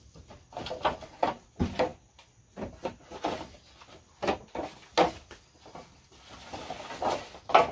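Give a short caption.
Irregular hollow knocks and clatter of bamboo poles being handled and set down.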